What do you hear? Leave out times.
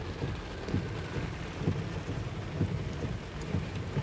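Heavy rain drumming on a car's roof and windshield, heard from inside the car, over a steady low rumble.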